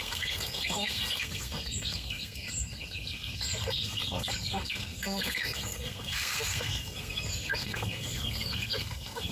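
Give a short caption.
A flock of chickens clucking and calling as they peck at the ground: many short, overlapping calls, with a few louder calls standing out.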